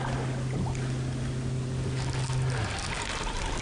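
A small electric motor on a fishing boat hums steadily at a low pitch, then cuts off about three seconds in, over faint trickling water.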